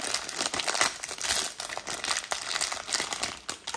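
Thin plastic candy wrapper crinkling and crackling in gloved hands as the pack is opened and three small plastic bottles are pulled out. It is a dense crackle that starts and stops abruptly.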